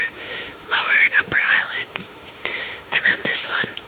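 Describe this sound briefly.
A person whispering quietly, in short phrases with pauses between them.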